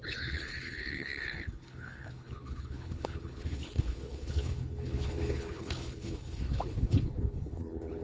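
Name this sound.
fishing reel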